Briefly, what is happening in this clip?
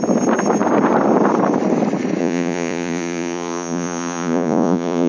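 KingSong KS16S electric unicycle riding along the pavement: a continuous rolling rumble with rattling from the tyre and the camera rig over the uneven surface, and a thin steady high whine.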